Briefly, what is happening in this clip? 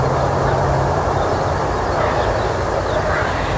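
Steady hiss of light rain on a misty hillside.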